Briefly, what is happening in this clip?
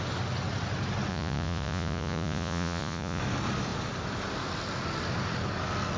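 Road traffic running along a seafront road.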